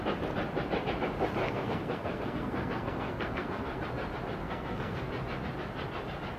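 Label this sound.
steam locomotive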